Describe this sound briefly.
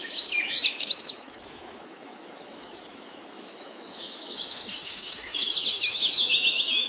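Water pouring and splashing from a miniature water pump's outlet into a tank.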